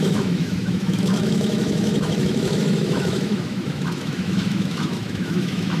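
A four-wheeler ATV's and a Jeep's engines running steadily with a low, even drone.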